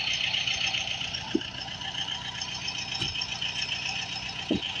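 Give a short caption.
Tractor engine running steadily, with a few sharp knocks over it.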